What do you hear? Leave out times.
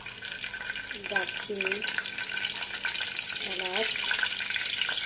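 Whole spices (bay leaves, a cinnamon stick and cardamom pods) sizzling and crackling in hot oil in a frying pan, growing louder as more spices go in.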